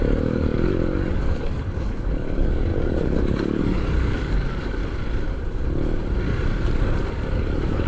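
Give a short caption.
Hero Xpulse 4V single-cylinder motorcycle engine running while being ridden.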